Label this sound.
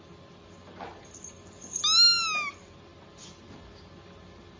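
kitten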